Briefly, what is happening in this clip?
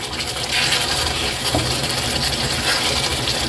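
Wooden spatula scraping and stirring thick chicken masala in a frying pan, with a steady rasping scrape over a hissing sizzle as the sauce cooks down over high heat until the oil separates.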